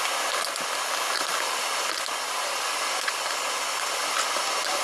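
Kitchen knife cutting up a smoked chicken on a wooden cutting board: a few short, sharp clicks and cracks as the blade goes through the crisp skin and joints and meets the board, over a steady hiss.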